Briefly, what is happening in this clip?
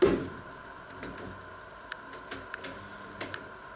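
Oven door being shut.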